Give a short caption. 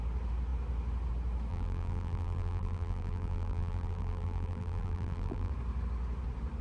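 Scania N230UB OmniCity bus's diesel engine running with a steady low drone, no revving.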